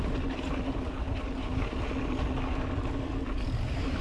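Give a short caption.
A motor running at a steady, unchanging speed, its hum holding one pitch, with heavy wind rumble on the microphone.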